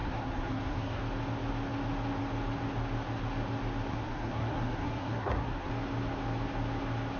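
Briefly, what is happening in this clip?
A car's engine idling with a steady hum.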